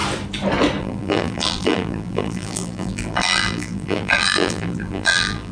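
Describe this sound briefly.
Metal spoon clinking and scraping on a ceramic plate.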